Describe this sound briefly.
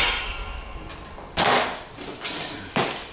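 Kennel parts being handled during assembly: a series of knocks and clatters.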